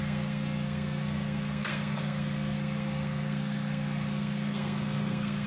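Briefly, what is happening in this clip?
Scattered metal knocks and clicks as a large off-road tire is worked on a tire-changing machine.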